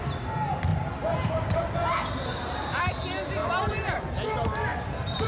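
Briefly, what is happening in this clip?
Basketball game on a hardwood gym court: the ball dribbling and bouncing, with short high sneaker squeaks now and then over the steady chatter and shouts of players and spectators.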